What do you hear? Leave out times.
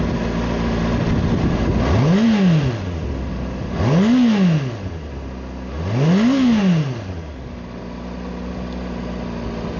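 Honda CBR600RR's 599 cc inline-four running through its stock exhaust.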